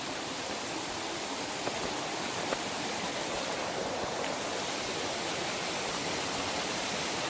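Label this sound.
flowing water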